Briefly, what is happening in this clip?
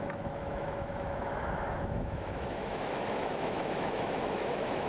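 Fast whitewater river rapids rushing steadily.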